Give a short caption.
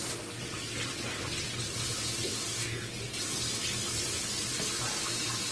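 Water running in the bathroom.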